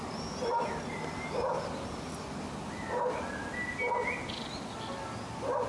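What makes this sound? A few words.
dog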